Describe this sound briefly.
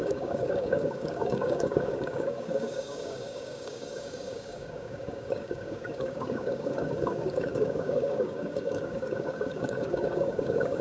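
Scuba diver breathing through a regulator.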